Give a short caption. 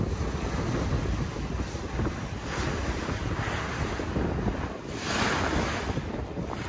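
Wind gusting across the microphone in irregular blasts over a steady rush of water, as on the open deck of a moving ferry.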